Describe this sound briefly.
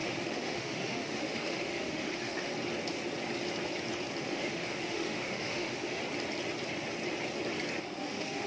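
Thin stream of freshly distilled rice spirit running from a pot still's metal outlet pipe and splashing steadily into a plastic basin below.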